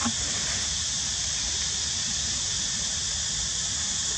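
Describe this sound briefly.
Steady high-pitched insect drone.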